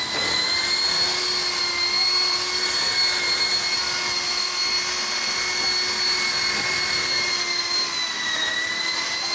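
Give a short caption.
Electric rotary car polisher running steadily, its motor giving a high whine whose pitch dips slightly now and then while the pad works over the paint.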